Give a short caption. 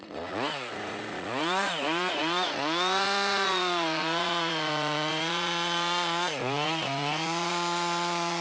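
Two-stroke gas chainsaw running at high throttle while cutting wood, its pitch sagging and recovering again and again as the chain loads up in the cut.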